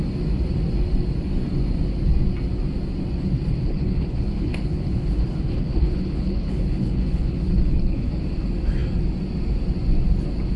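Steady low rumble of an Airbus A321 taxiing, heard from inside the cabin, with a faint steady high whine over it and a few small swells in level.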